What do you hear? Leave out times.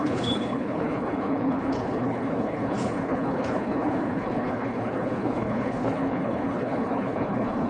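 Baby Axelson engine lathe running steadily: the geared headstock gives a constant hum with a faint whine, and a few light ticks sound over it.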